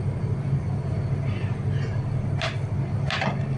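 Two short, light clicks about two-thirds of a second apart, from a plastic spoon knocking as coconut-jaggery filling is spooned onto a rice-flour dough disc, over a low steady hum.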